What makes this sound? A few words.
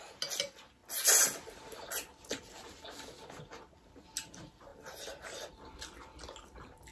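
noodle slurping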